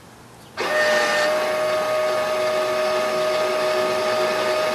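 Small electric motor of a YarnDancer automated ball winder starting about half a second in and running with a steady whine as it winds yarn off the swift.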